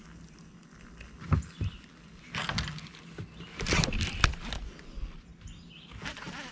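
Bass angler casting and handling a baitcasting rod and reel on a boat: a few sharp clicks and knocks, then two stretches of rushing, whirring noise, most of it from about two to four and a half seconds in.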